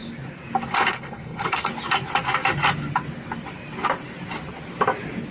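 Screwdriver tightening a steel screw into the plastic body of an electric iron: a string of irregular sharp metal clicks and ticks, most of them between about one and three seconds in, with a few more later.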